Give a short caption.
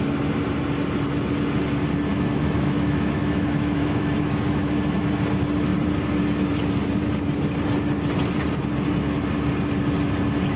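Truck engine running steadily as the truck drives, a constant hum with an even low rumble and road noise.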